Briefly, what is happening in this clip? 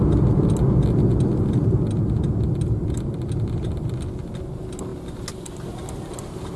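Car driving along a road, heard from inside the cabin.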